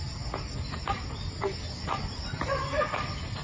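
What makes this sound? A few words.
rooster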